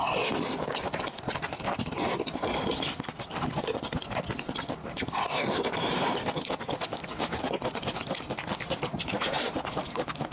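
Close-miked chewing of fatty, gelatinous braised pork knuckle and rice: a steady stream of wet mouth smacks and clicks, with a few louder breathy slurps every few seconds.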